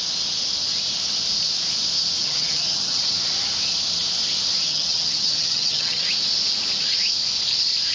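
Steady, high-pitched drone of insects, unbroken throughout, with a few faint short chirps in the last few seconds.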